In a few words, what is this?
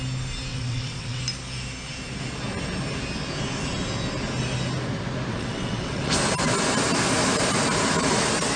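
gas torch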